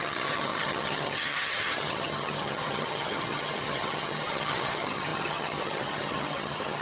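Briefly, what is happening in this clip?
Freight train of bogie tank wagons rolling steadily past, a continuous rumbling hiss of wheels on rail.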